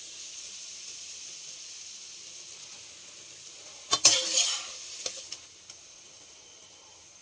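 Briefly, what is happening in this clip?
Beef chili sambal sizzling in oil in a wok while a metal slotted spatula stirs it, with scrapes and clicks against the pan.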